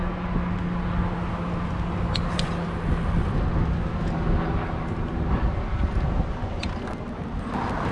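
Road traffic at a street crossing: a steady engine hum that fades about five and a half seconds in and a vehicle passing near the end, over low wind rumble on the microphone of a moving bicycle.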